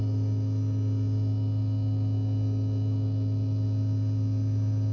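Jet airliner cabin noise at a window seat: a steady, loud engine drone with a strong deep hum and several fainter steady tones above it.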